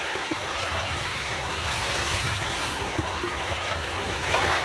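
Shallow water in a muddy ditch flowing and sloshing around a wading man's legs and hands as he gropes along the bottom, a steady rushing trickle.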